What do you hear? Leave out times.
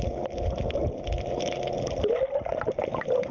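Muffled underwater sound of an action camera in its waterproof housing: water gurgling and sloshing around it as it moves through the water, with dull low thumps.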